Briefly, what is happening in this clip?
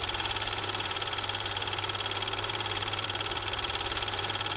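Steady, unchanging machine hum with a strong low drone and several steady tones above it, running on unchanged across the picture cuts.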